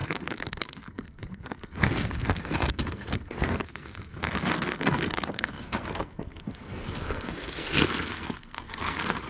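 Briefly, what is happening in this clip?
Plastic bag of bait sardines crinkling and rustling in irregular bursts as it is opened and handled and a sardine is pulled out.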